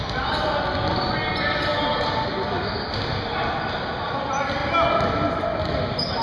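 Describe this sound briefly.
Basketball game sounds: indistinct voices of players and onlookers, with a basketball bouncing on the hardwood court.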